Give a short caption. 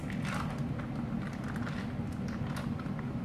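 Soft rustling and squishing of a plastic piping bag of whipped cream being handled, over a steady low hum.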